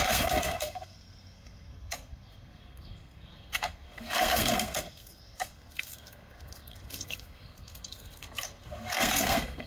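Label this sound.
outboard motor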